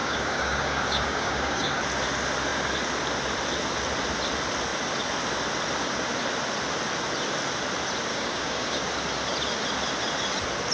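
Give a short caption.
Steady rush of flowing river water.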